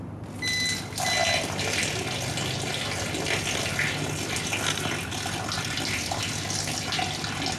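Water poured onto a plugged-in power strip, splashing and running on stone paving. It starts about half a second in, runs steadily for about eight seconds, then trails off into a few drips and clicks.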